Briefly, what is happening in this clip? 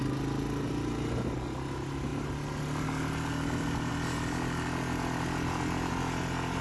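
ATV engine running while the quad is driven, its pitch rising and falling gently with the throttle.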